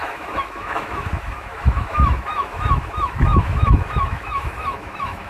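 A bird calling in a quick series of short, falling notes, about three a second, starting about two seconds in, with low thumps underneath.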